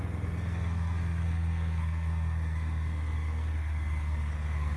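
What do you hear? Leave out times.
Corvette C7 Stingray's LT1 V8 being started.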